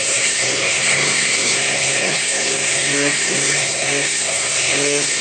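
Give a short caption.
Blade Alpin 520 two-stroke petrol brushcutter running under load while cutting tall grass, its engine speed rising and falling as it cuts.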